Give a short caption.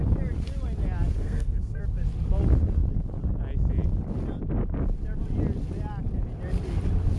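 Wind buffeting the microphone aboard a small boat under way, over a steady low drone.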